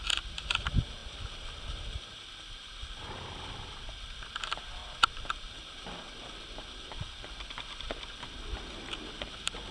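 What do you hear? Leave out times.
Hoofbeats of a ridden grey mare on a hard lane: scattered clip-clop that comes closer.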